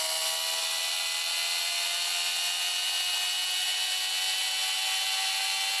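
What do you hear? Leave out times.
Tesla turbine running on compressed air and spinning up.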